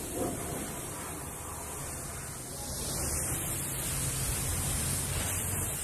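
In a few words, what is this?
pressure washer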